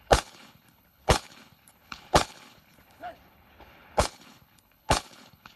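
Semi-automatic AR-15 rifle firing six single shots, each a sharp crack with a brief echo. The shots come about a second apart, with a longer pause after the third.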